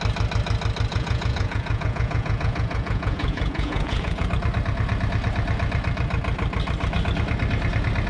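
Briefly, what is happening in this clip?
SAME tractor's diesel engine idling steadily close by, with an even, fast firing beat.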